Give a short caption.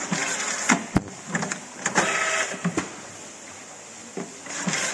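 ATS ultrasonic paper-banding machine cycling as it bands bunches of leeks.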